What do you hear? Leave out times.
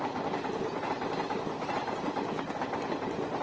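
Diesel-hauled passenger train passing close by, its wheels rumbling and clattering on the rails.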